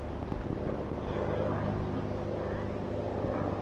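A steady low hum with faint voices in the background, like a distant engine in open air.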